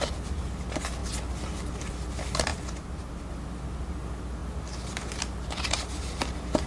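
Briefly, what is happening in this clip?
Pokémon trading cards handled and sorted by hand: faint sliding and rubbing of cards against each other with scattered soft clicks and snaps, coming in clusters with quieter stretches between, over a low steady hum.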